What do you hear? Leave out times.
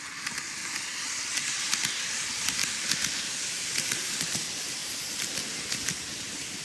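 N-gauge model train (TOMIX Kintetsu 80000 series Hinotori, six cars) running on the track: a steady hiss of the running gear with many sharp, irregular clicks of the wheels over the track joints.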